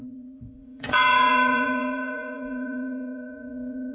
Rue de l'Église, Fontaine-Simon, France - Fontaine Simon - Église Notre Dame
Fontaine Simon (Eure et Loir)
Église Notre Dame
Le Glas